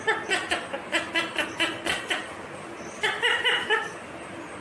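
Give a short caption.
Indian ringneck parrot giving a laugh-like chatter.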